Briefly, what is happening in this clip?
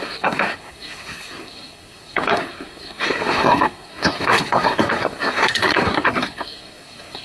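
Wooden pallet planks knocking and scraping against each other as they are picked up, slid off a pile and set down, in irregular knocks.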